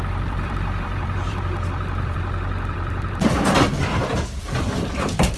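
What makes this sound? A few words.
vehicle engine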